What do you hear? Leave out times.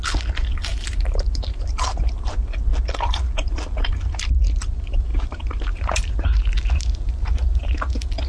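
Close-miked eating of flat fried rice cakes topped with powder and syrup: biting and chewing with many short mouth clicks and smacks, over a steady low hum.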